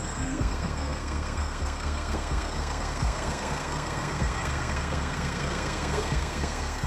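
A parked ambulance's engine idling steadily, with irregular low thumps from the handheld microphone being carried.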